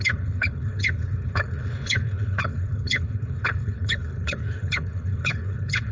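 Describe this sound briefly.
Peregrine falcons calling at the nest during a feeding.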